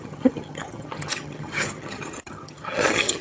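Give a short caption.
Close-miked eating: a man chewing boiled pork and pork rib meat pulled off the bone by hand, with many wet lip-smacks and mouth clicks.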